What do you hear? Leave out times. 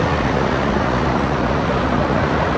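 Steady outdoor city traffic noise, a continuous wash of road sound without a break, with a few faint short high tones and ticks mixed in.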